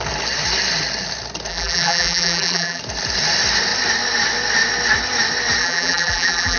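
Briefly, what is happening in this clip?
KitchenAid Artisan K400 blender, with its 1.5 peak horsepower motor, running at speed as it blends whole green apples, spinach and ice into a smoothie.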